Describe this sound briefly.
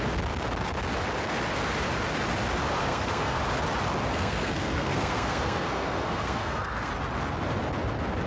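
Wind and road noise in a moving car: a steady low rumble.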